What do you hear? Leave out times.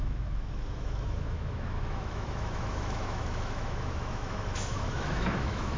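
Tractor-trailer truck's diesel engine running at low revs while reversing slowly, heard from inside the cab.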